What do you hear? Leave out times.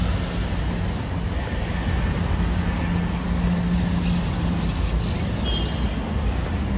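Steady outdoor road-traffic noise: a continuous low rumble of passing cars, with a low engine hum that rises and fades now and then.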